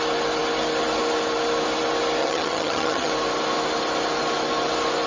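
6N100-type mini combine rice mill, driven by a 3 HP single-phase electric motor, running under load while milling paddy: a steady hum and whine over a dense rushing noise, with milled rice pouring from the outlet chute into a metal bucket.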